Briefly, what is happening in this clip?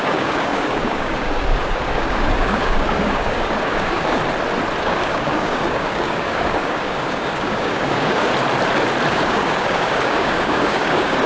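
Mountain river rushing steadily over rocks, with a few brief low rumbles.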